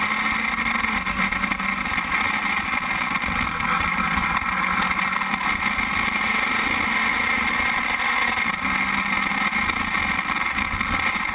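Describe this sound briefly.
Open-wheel FS2.0 race car's engine running, heard from the onboard camera, its pitch drifting gently up and down over a constant hiss.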